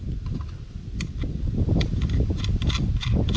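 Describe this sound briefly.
Wrench and socket ratchet tightening a cable nut onto a terminal stud of a boat battery switch: many sharp metallic clicks.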